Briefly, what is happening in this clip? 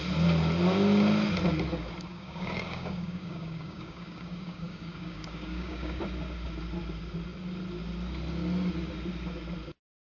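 Off-road 4x4's engine running under load as it drives through deep muddy water, with water washing over the windscreen.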